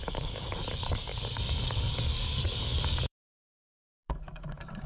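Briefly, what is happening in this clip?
Wind rushing over the microphone of an action camera mounted on a hang glider during its launch run and takeoff.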